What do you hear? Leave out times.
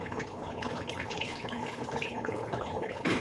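Tomato stew simmering in a stainless-steel pot: faint steady bubbling with small pops and ticks.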